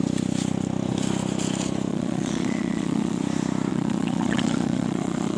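An engine running steadily at a constant low hum.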